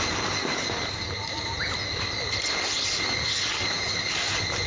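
Nylon tent fabric and tent poles rustling and scraping as they are handled, in a few short bursts, the loudest about three seconds in. A steady high-pitched drone runs underneath.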